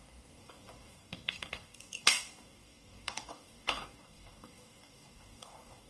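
Light clicks and taps of a screwdriver working the small countersunk screws out of a router's base, metal on metal, with the sharpest click a little over two seconds in and a few more around three and four seconds in.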